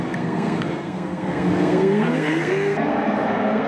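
A pack of motorcycle-engined dwarf race cars running together on a dirt track, several engines overlapping, with engines rising in pitch as they accelerate about two seconds in.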